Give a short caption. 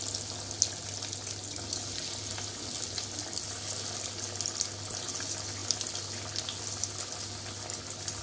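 Breaded raw chicken nuggets deep-frying in hot oil in a kadai.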